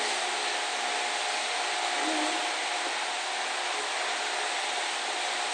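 Steady rushing noise with a faint hum, like an electric wall fan running in the room.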